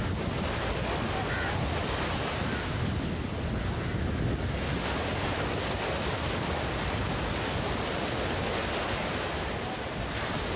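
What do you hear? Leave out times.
Surf on a choppy sea: waves washing and breaking in a steady rush, with wind buffeting the microphone.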